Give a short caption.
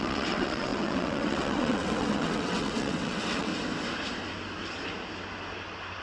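Airliner's engines passing close by.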